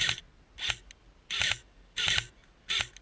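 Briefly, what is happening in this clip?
Airsoft rifle firing six short bursts.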